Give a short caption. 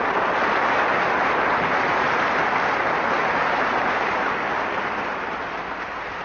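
Audience applauding in a concert hall.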